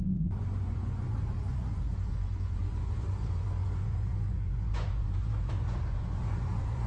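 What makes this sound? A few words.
car engine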